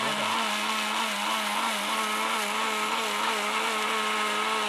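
Orpat 1600-watt blender motor running steadily at speed 2, a high, even whine as its stainless steel jar grinds ginger with a little water into paste.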